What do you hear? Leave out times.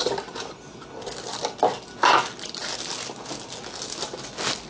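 A small clear plastic bag of mounting parts crinkling as it is lifted out of a cardboard box and handled, in irregular bursts of rustling.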